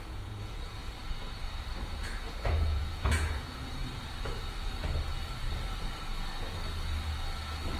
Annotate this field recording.
During the Occupy Brussels movement, this building was a camp provided by the city. Abandoned Universsity, this is a walk in the library, and a water leak.